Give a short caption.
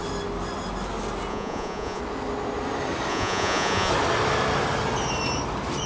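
Tram running along the track, heard from inside the passenger cabin.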